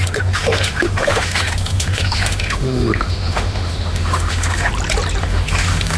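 Water trickling and dripping with small scattered splashes as a baby monkey is washed by hand in a shallow inflatable paddling pool. A short falling call is heard about two and a half seconds in.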